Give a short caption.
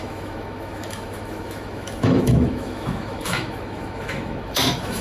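A knife tip scratching a marking line into the steel door panel: faint scraping with scattered small clicks. Two louder metallic knocks come late on, as the tool or panel is handled.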